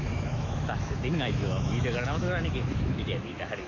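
Speech over a steady low background rumble.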